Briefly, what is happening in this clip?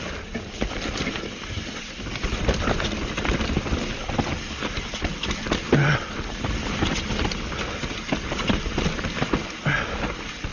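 Mountain bike riding fast down a dirt forest singletrack: a steady rush of tyre and wind noise with frequent rattles and clatters as the bike runs over bumps and roots.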